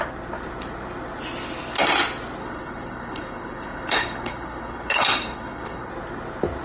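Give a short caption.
A handful of separate clinks and knocks of kitchen utensils against a pot and dishes.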